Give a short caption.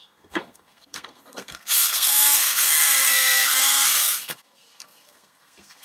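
Electric drill boring holes through wooden knife-handle scales for the handle pins.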